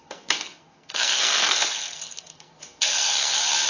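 Red cordless electric ratchet running in two bursts, tightening 13 mm bolts on a tie rod assembly, with a couple of light clicks near the start.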